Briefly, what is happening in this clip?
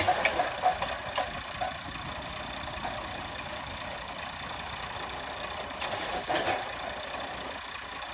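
Drill rig's diesel engine running steadily, with two short bursts of louder clatter from the rig.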